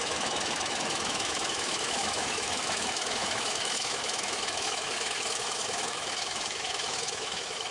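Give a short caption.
British Rail Class 31 diesel locomotive's English Electric engine running at the back of a departing train.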